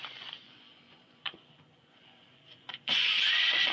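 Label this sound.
electric drill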